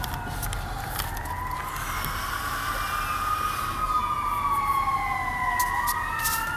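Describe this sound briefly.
Emergency vehicle sirens heard from inside a car: several rising-and-falling sweeps overlap one another, and a long tone slowly falls in pitch throughout.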